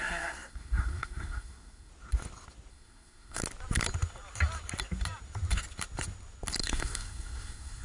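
Handling noise from a small action camera being gripped by hand: a string of sharp knocks and clicks from fingers against the camera's housing and microphone, starting about halfway through and loudest around the middle. Before them, a brief wavering voice is heard.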